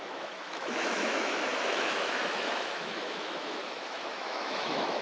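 Small waves breaking and washing up a sandy beach on a calm sea: a steady rush that swells about a second in and again near the end.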